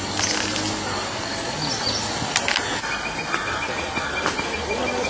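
Outdoor ambience with faint bird chirps and insect-like sounds. Two sharp clicks come close together about two and a half seconds in, and a thin, steady high tone sets in just after them.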